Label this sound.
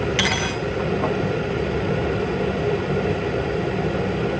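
glass bottle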